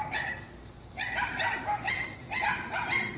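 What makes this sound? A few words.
dog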